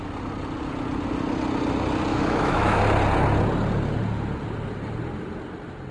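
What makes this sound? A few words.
vehicle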